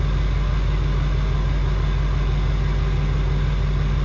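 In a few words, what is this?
diesel engine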